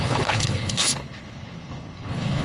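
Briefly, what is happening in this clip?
A car's low engine rumble as its tyre creeps over a plastic ketchup pouch on concrete, with a few sharp clicks and crackles.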